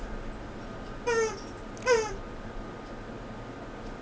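A dog whining twice in short, faint, high squeaks, each falling in pitch, about a second apart. It is a restless dog that its owner says needs a walk.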